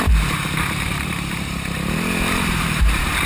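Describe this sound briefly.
Dirt bike engine revving up and easing off in repeated bursts as the bike is ridden along a rough trail, with sharp clacks and knocks scattered between the bursts.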